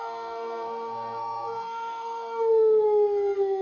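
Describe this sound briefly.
W. S. Darley Champion dual-rotor mechanical tornado siren sounding a short-alert test.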